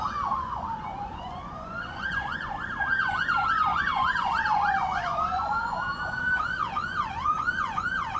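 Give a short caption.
Police car siren sounding.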